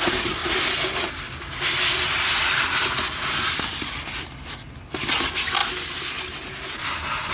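Paper posters being handled, the sheets sliding and rustling against each other, with a couple of light clicks.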